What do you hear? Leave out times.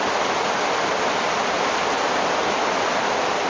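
Torrential rain falling: a loud, steady, even hiss that does not let up.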